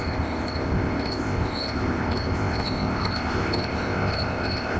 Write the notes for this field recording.
Kurort Rathen, river Elbe, night ambience at the railroad crossing. Something's squeaking, a cricket tunes in, a very long freight train is passing by at low speed and can be heard very long, echoing in the Elbe valley. After 5 minutes, the next train is arriving already. (Sony PCM D50)